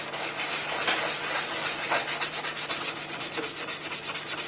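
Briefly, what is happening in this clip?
Toothbrush scrubbing paint-stripping acid into the old paint on an antique metal wind-up toy car body, in fast, even back-and-forth strokes, to lift off layers of paint.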